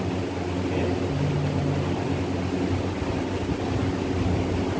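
Steady low machine hum with a sharp click right at the start.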